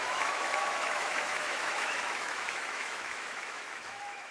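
Crowd applauding and cheering, with a few short whistles or shouts over the clapping. The applause fades out over the last second or two.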